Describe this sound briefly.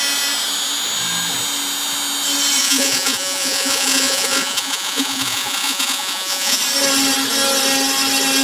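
Bosch Colt trim router spinning a 1/8-inch single-flute end mill on a CNC router, cutting into wood shelving board. A steady high motor whine runs throughout.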